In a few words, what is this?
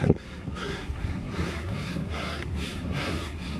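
breathing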